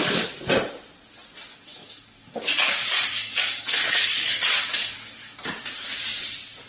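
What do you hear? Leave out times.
Intermittent rustling and light clicks and knocks of hands handling plastic milk-jug planters.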